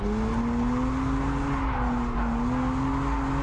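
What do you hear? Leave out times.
Drift car's engine held at high revs, its pitch rising and falling repeatedly as the throttle is worked.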